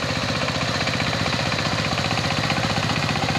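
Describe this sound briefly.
Two-wheel power tiller's single-cylinder diesel engine running steadily under load as the machine churns through flooded paddy mud.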